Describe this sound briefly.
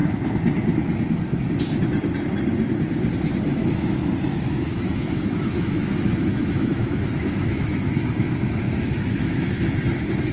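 Freight train of flatcars and tank cars rolling past at an even pace: a continuous low rumble of steel wheels on the rails.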